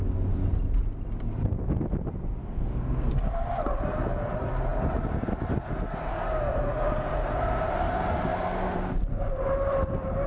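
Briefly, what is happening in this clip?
Inside the cabin of a Nissan 200SX S13, its turbocharged CA18DET inline-four running hard under throttle, with the tyres squealing in several stretches as the car slides sideways in drift attempts.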